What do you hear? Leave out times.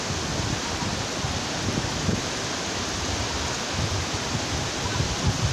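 Heavy rain falling in a steady hiss, mixed with the rush of a flooded river, with uneven low rumbling underneath.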